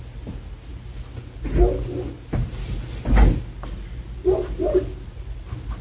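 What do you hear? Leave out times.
Colored pencil scratching across sketchbook paper in quick, loose strokes that come in short bursts.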